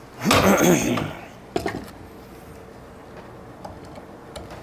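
Wooden furniture parts creaking and knocking as they are handled: a loud creak with a wavering pitch about half a second in, then a sharp knock near two seconds. After that there is only a faint steady hum.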